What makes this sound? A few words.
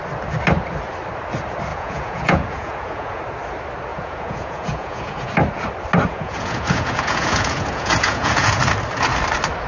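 camp gear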